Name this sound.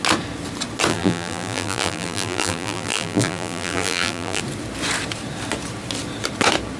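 trading cards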